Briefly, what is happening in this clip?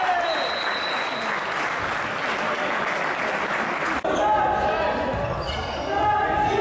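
Live sound of an indoor futsal game in a large, echoing sports hall: players' shouts and calls throughout, the ball thudding on the court floor, and a few short, high, shrill tones along the way.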